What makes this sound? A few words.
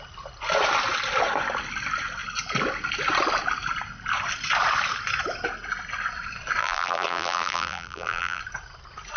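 water splashing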